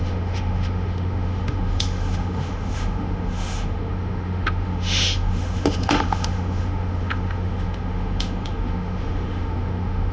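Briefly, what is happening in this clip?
Scattered small clicks and taps, as of tools or a phone being handled on a work bench, over a steady low electrical hum.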